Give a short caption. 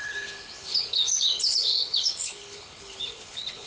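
Wild birds chirping and singing in a bamboo forest, many quick high calls overlapping over a faint outdoor background.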